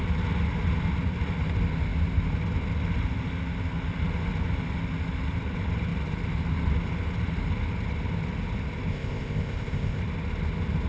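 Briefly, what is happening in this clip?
KTM 300 EXC two-stroke enduro engine running steadily while the bike cruises on pavement, with wind rushing over the microphone.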